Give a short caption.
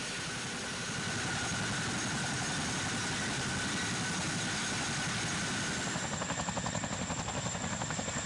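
CH-47 Chinook tandem-rotor helicopter hovering, its rotors and turbine engines making a steady noise with a thin high whine. The sound jumps in level and tone several times as one clip cuts to the next.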